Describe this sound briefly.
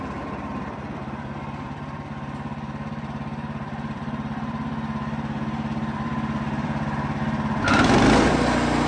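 Wood-Mizer LX55 portable band sawmill running, its engine driving the band blade through a pine log. The engine is steady.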